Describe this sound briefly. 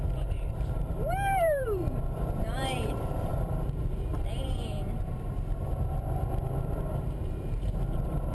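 Interior noise of a Subaru Impreza 2.5TS driving on a snow-covered road: a steady, loud low drone of engine and tyres, heard from inside the cabin.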